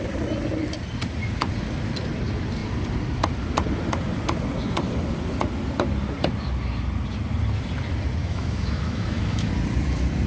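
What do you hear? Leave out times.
Cleaver chopping roast pork on a thick wooden chopping block: irregular sharp knocks, with a metal tongs clink here and there, over a steady low rumble of street traffic.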